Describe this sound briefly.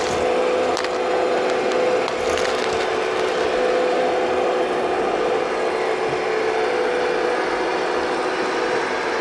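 A MAGOM HRC model excavator's hydraulic pump running with a steady whine.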